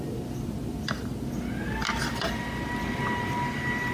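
Three faint clicks as a lump of modelling clay is handled on a paper plate. A faint steady high tone comes in about halfway through and holds.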